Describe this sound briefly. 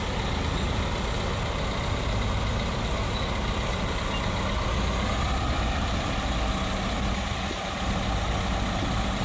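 Diesel engine of a small Caterpillar crawler bulldozer running steadily as the dozer pushes dirt.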